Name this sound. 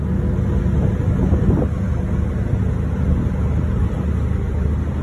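boat engine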